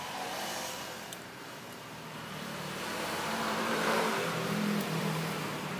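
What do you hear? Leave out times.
A motor vehicle driving past on the road.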